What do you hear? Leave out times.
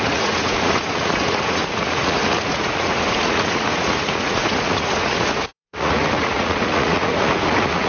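Heavy rain falling steadily.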